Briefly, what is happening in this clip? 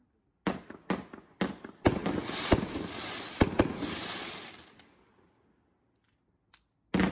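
A Red Lantern 'Caged Rage' 500-gram fireworks cake firing its aerial shots.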